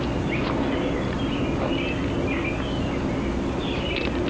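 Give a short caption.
Birds chirping again and again over a steady outdoor background noise, with a few faint crackles from a burning dry-grass tinder bundle.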